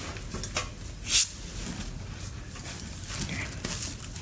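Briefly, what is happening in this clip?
Helium hissing from a tank's inflator valve as a 16-inch balloon inside a clear deco bubble is filled.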